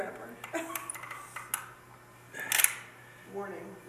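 Caulking gun being worked, with a few trigger clicks and one short, louder scraping burst about two-thirds of the way through, under brief murmured voices.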